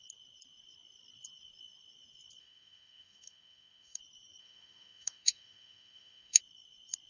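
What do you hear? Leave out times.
Sharp clicks from the buttons of a Pulsar Thermion 2 XP50 thermal riflescope as its menus are scrolled.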